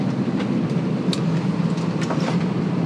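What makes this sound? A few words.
airliner cabin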